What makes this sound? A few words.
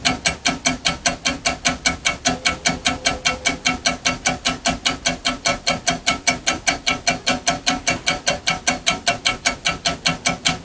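clock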